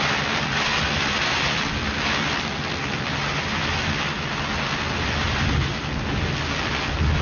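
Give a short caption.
Heavy rain falling on a clear plastic umbrella overhead, a steady hiss.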